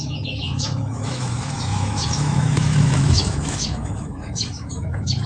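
Small birds chirping in short, repeated high calls, with a broad rushing noise that swells and fades around the middle, loudest about two and a half seconds in.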